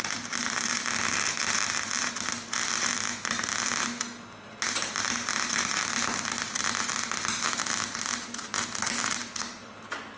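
Welding arc of an old Elektra Beckum MIG welder running self-shielded flux-cored wire without shielding gas, crackling and spattering in two runs with a short break about three and a half seconds in, and stopping near the end. The wire feed is still set too high, feeding too much wire.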